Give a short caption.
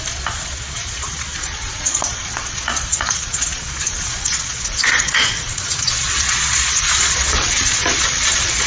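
Minced garlic, green onion and chili sizzling in hot oil in a metal wok, stirred with a wooden spatula.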